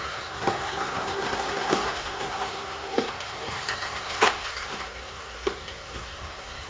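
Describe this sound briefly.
Plarail battery-powered toy train and Action Station playset running on plastic track.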